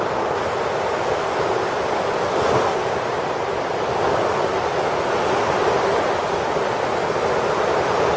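Small sea waves breaking and washing ashore in a steady surf hiss, a little louder about three seconds in, with wind buffeting the microphone.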